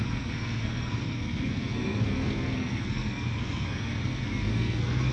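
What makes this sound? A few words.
motorcycle engine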